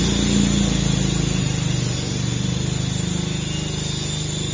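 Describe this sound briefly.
A low, steady rumble that slowly fades.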